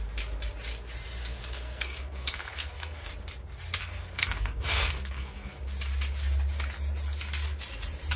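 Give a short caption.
Aerosol spray-paint can hissing in many short bursts, over a low rumble.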